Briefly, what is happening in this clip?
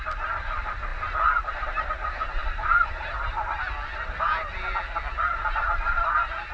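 A huge flock of snow geese calling overhead: a continuous din of many overlapping honks.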